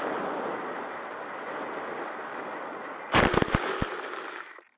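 Air rushing past the onboard camera of an Avionik B-08 F5-B glider flying low. About three seconds in comes a quick run of sharp thumps and scrapes as it belly-lands into long grass. The rushing stops about a second later as the glider comes to rest.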